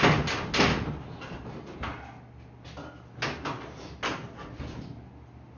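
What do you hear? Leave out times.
Wooden kitchen cabinet knocking and scraping against the framing as it is tilted down by hand.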